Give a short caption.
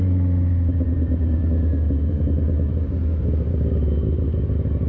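Benelli SRK 600 inline-four engine with an aftermarket exhaust, ridden at low speed.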